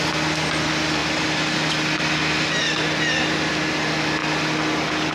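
Tennis ball struck by a racket: a few short, sharp pocks at irregular intervals over a steady low hum, with a few faint high chirps about halfway through.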